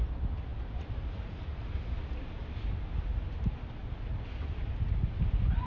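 Wind buffeting the microphone: an uneven low rumble over a steady outdoor background noise.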